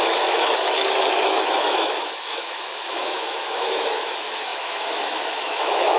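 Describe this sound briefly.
T-72 tank's V-12 diesel engine and running gear, heard as a harsh, hissy, thin-sounding noise on low-fidelity recording as the tank drives through snow and ice.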